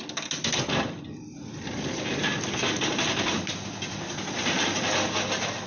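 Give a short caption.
A few sharp clicks and knocks.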